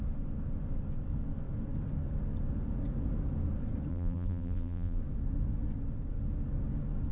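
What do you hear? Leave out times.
A van driving at highway speed, heard from inside the cabin: a steady low rumble of road and engine noise.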